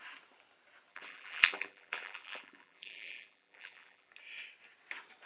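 Utility knife blade shaving the plastic insulation off copper electrical wire as the wire is pulled under it, in a series of short, soft scrapes. A single sharp click comes under one and a half seconds in.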